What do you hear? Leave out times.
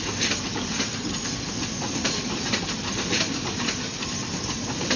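Passenger train carriages rolling past close by: a steady low rumble with the wheels clicking over the rail joints.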